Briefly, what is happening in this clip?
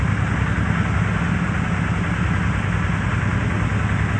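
A steady low engine hum, like a motor idling.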